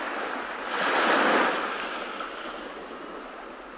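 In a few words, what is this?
ocean waves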